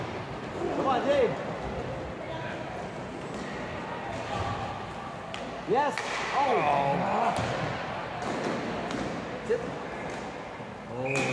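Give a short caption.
Roller hockey play: sticks and puck knocking and thudding against the boards, with spectators shouting now and then.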